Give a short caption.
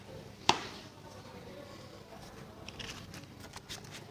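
Plastic makeup palettes and compacts being handled.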